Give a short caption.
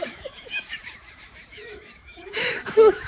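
People laughing and squealing, broken by several loud, sharp outbursts.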